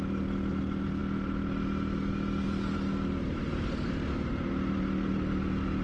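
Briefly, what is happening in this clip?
Motorcycle engine running steadily at an even cruising speed, its pitch holding flat with no revving, over a constant rush of wind and road noise.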